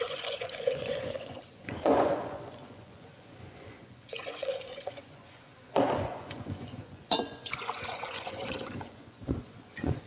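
Liquid poured from a glass flask into glass beakers in several short pours, one beaker after another. A few sharp glass knocks, the loudest about two seconds in and again about five and a half seconds in, as the glassware touches or is set down.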